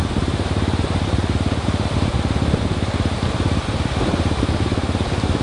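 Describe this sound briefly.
Steady low rumble of a motor vehicle driving.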